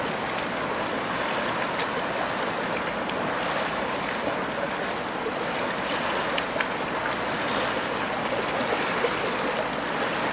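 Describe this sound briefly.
Steady, even rushing noise of outdoor ambience, like flowing water or wind through crops, with a few faint ticks.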